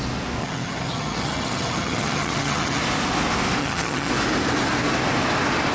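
Road traffic: a passing vehicle's noise that grows steadily louder.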